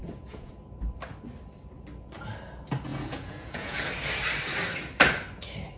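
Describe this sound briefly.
Scattered clicks and knocks of toy train track sections being handled and snapped together.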